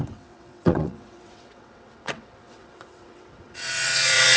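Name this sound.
angle grinder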